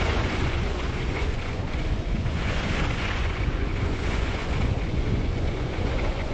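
Wind buffeting the microphone of a skier on a fast downhill run, a steady low rumble over the hiss of skis on snow.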